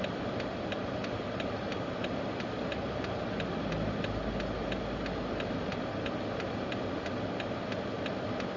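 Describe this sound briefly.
Car cabin noise while driving.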